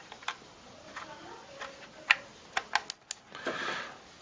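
Small, light clicks and taps of fingers handling the plastic case of a Moultrie A300i trail camera, a handful of separate sharp clicks around the middle, with a soft rustle near the end.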